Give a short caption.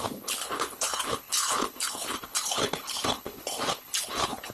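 Close-miked biting and chewing of frost-covered ice balls.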